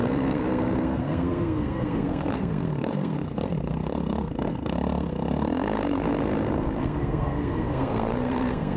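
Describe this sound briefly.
Kawasaki KX450F's single-cylinder four-stroke engine revving up and backing off over and over as the motocross bike is ridden hard on a dirt track.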